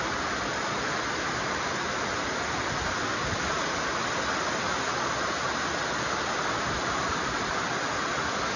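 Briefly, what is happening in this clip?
Heavy rain mixed with hail falling on metal roofs: a dense, steady hiss that never lets up.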